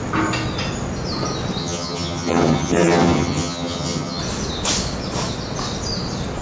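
Small birds chirping and calling in short, high, sliding notes over a steady outdoor background hum, with a brief loud rush of noise, twice in quick succession, about two and a half seconds in.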